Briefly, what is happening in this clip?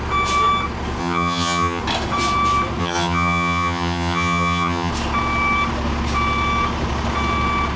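Roll-off truck backing up.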